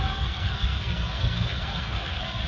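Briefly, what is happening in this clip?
Thin jets of a stone fountain splashing steadily into its pool, a continuous watery hiss.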